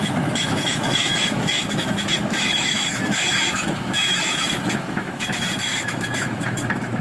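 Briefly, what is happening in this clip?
Kobelco hydraulic crawler excavator's diesel engine running under working load, with metal clanks and rattles from the tracks and bucket.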